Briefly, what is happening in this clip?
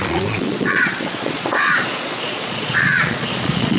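A bird calling outdoors: a few short separate calls.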